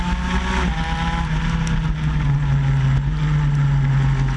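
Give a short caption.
Shifter kart's two-stroke engine at full race pace, heard close up: the engine note climbs steadily through each gear and drops abruptly at each upshift, several times, with a rush of wind and track noise over it.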